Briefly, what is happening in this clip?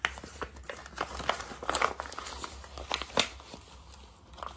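Cardboard blind-box toy packaging being torn open by hand, a run of crinkling and tearing with sharp snaps of the card.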